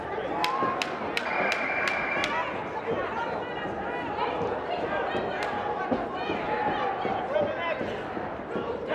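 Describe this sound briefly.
Many overlapping voices of spectators and cornermen talking and calling out around a boxing ring, with a few sharp clicks early on.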